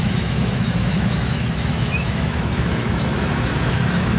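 Steady outdoor town ambience: a low rumble of distant road traffic with an even hiss above it.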